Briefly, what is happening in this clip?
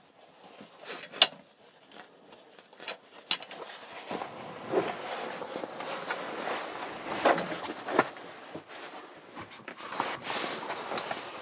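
Metal support poles of a Cabbunk fabric bunk bed being pulled out and handled, with sharp clicks and taps.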